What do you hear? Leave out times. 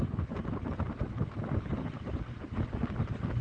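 A moving road vehicle's engine and tyre noise, heard at an open side window, with wind buffeting the microphone.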